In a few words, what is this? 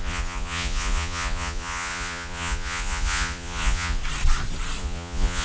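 whiteboard eraser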